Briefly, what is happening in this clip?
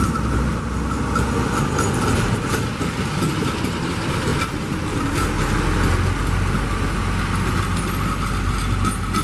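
Diesel engine of a Plasser & Theurer TG 80-4 track maintenance vehicle, with an Atlas rail excavator in tow, running as the pair roll past on the rails.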